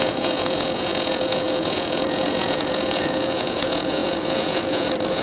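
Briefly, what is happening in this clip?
MIG welding arc laying fillet beads on thin square steel tube: a steady crackling sizzle with a faint steady tone underneath.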